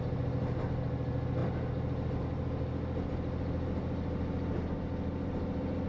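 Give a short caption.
Diesel railcar running at speed, heard from inside the passenger cabin: a steady low engine drone with even rolling noise.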